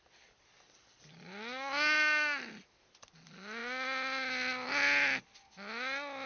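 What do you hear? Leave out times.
Two domestic cats fighting, yowling in a caterwaul.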